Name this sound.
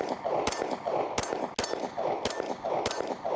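pistol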